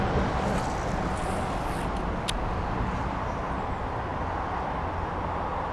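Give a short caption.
Steady outdoor rumble and hiss of wind on the microphone mixed with distant road traffic.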